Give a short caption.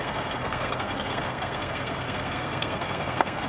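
Heavy diesel truck engines running steadily, with one short sharp click late on.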